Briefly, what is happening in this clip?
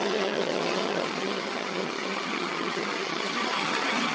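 Motor vehicle passing.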